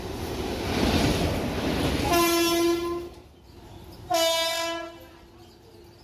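Indian Railways WAG-7 electric locomotive running light past at speed, a loud rushing of wheels on rail that swells and then drops away. Two short blasts of a locomotive horn follow, about two seconds apart, the first a little longer.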